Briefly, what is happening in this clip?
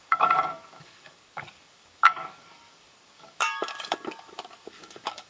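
Chef's knife chopping carrots on a wooden cutting board: a run of sharp, uneven knocks.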